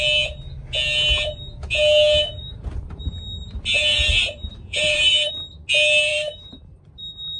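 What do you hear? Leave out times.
Fire alarm notification appliances of a Simplex 4100ES system sounding an evacuation tone.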